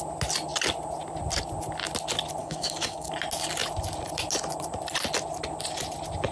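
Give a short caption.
Sticky glossy slime being peeled out of a silicone mould and squeezed between the fingers, making many small irregular crackling clicks and pops.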